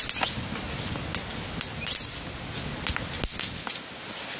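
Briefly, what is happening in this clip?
Campfire with bamboo tubes in the flames crackling, with about a dozen sharp, irregular pops.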